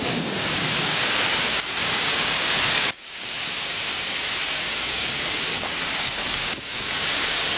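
Steady rush of storm wind and rain around a car, with wind buffeting the microphone. The noise cuts off abruptly about three seconds in, then carries on a little quieter.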